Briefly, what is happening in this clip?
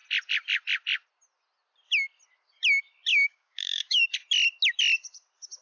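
Common myna singing: a varied string of short whistled slurs mixed with fast clicking rattles and dense chattering bursts, broken by short pauses between phrases.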